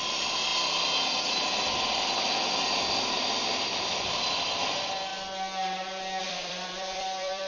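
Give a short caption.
Light knocks.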